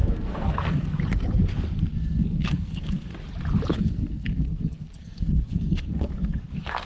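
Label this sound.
kayak paddle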